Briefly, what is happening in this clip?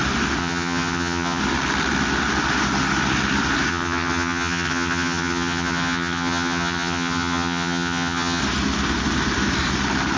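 Helicopter running on the ground at a steady pace: a fast, even beat of the rotor blades under a steady high whine.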